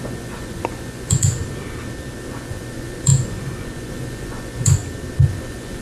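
Three faint computer mouse clicks, spaced a second and a half to two seconds apart, over near silence.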